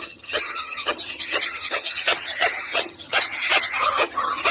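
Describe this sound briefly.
Young little black cormorant calling.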